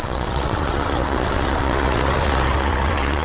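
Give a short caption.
Steady engine and road noise from motor vehicles, a continuous low hum under a dense rushing noise.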